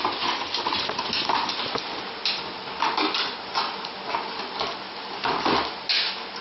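Chocolate Labrador puppy attacking a cardboard box: faint, irregular scrapes and taps of cardboard and claws, a few a second, with a louder scrape about five and a half seconds in.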